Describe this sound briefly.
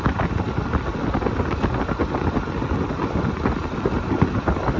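Yamaha YBR motorcycle's single-cylinder engine running under way, mixed with wind rushing over the microphone.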